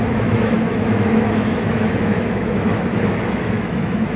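Running noise inside a Seoul Subway Line 6 train with Mitsubishi IGBT-VVVF traction equipment: a steady rumble of wheels on track with a low steady hum, easing slightly near the end.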